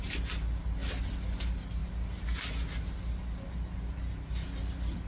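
Pumpkin vines and dry leaves rustling, with several short sharp crackles and snaps, as the plants are pulled up and cleared by hand. A steady low hum runs underneath.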